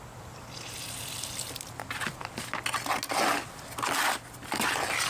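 A trowel stirring and scraping mortar mix in a plastic bucket as water is worked into the dry powder. From about one and a half seconds in there is a run of irregular scraping strokes.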